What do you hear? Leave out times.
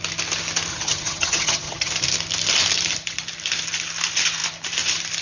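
Clear plastic protective film on a diamond painting canvas crinkling continuously as it is handled.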